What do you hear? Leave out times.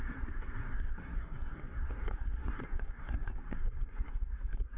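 Mountain bike ridden fast over a rough dirt trail: a constant clatter of knocks and rattles as the bike bounces over bumps, over a steady low rumble of wind buffeting the microphone.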